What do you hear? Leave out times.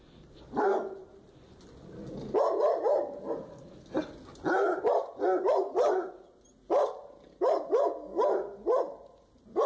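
Dog barking.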